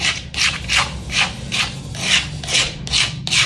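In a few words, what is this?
spatula scraping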